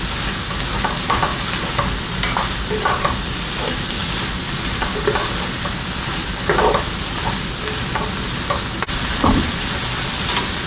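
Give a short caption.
Bok choy and fried tofu sizzling in a nonstick frying pan as a wooden spatula stirs them. Steady frying hiss with irregular light knocks and scrapes of the spatula against the pan.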